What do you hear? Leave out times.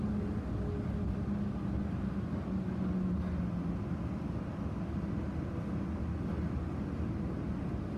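Cabin of an airport automated people mover tram running along its elevated guideway.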